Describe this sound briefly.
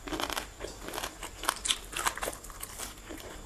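Close-miked eating: many small, sharp crunches and chewing as raw greens and a spicy Thai noodle salad are eaten by hand.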